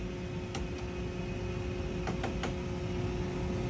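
Metal cargo pallet floor locks on a 747's deck being flipped up and latched: a single click about a second in and three quick clicks about halfway through, over a steady machinery hum in the cargo hold.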